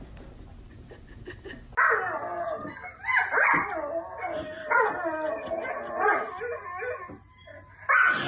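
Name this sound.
dog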